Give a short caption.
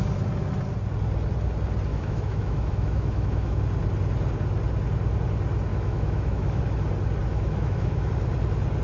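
Steady low rumble of a Kenworth T680 semi truck cruising at highway speed, engine and road noise as heard inside the cab.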